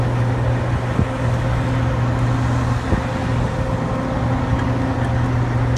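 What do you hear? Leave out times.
Engine running steadily at idle: a low, even hum with a faint higher tone over it.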